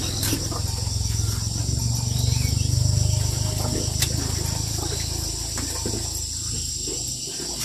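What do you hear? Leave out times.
Steady, high-pitched insect chorus of crickets, with a few scattered light clicks and knocks of split bamboo strips as they are bent and woven into a cylindrical fish trap.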